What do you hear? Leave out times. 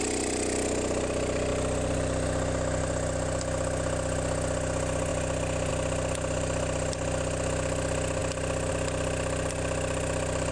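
Onan MDJE diesel generator set running steadily under load from a load bank.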